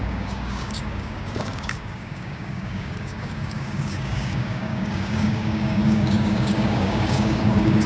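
An engine hum, a steady low drone that grows louder through the second half.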